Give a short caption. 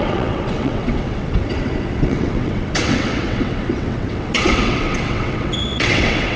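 Badminton rally.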